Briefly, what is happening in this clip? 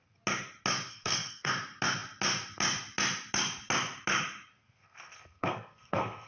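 A wooden block being chopped and trimmed by hand, sharp chopping strikes into the wood.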